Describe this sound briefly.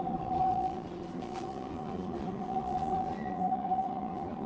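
Tram running, heard from inside the passenger cabin: a steady hum of drive and running noise.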